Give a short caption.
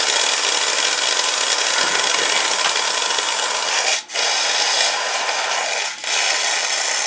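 Water and air hissing out under leftover pressure from the open port of a jet pump where the pressure switch line was taken off.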